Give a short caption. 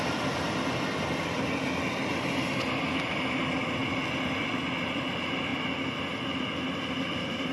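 Yanmar rice combine harvester running steadily while it cuts through the paddy, its engine and threshing drum giving a constant mechanical hum with a held pitch. It grows gradually fainter as the machine moves away.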